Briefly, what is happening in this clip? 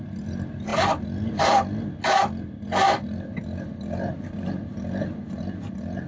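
Scrubbing strokes across the dirty fins of a window air conditioner's evaporator coil: a series of rough scrapes.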